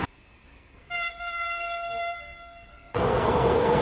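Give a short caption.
Train horns sounding in a string of short clips.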